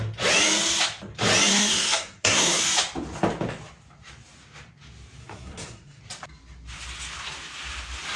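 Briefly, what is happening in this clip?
Cordless drill-driver running in several short bursts, its pitch rising as it spins, as screws holding the wooden frame are backed out.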